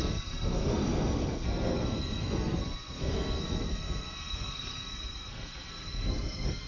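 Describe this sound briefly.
Gusting wind buffeting the microphone, with the thin high whine of a small RC auto-gyro's motor and propeller running underneath.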